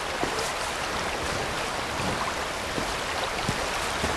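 Steady rushing of a stream flowing over rocks, with a few soft knocks scattered through it.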